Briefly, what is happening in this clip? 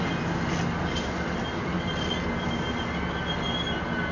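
MARC bilevel commuter coaches rolling past on the rails with a steady rumble of wheels, and faint high wheel squeals coming and going over it.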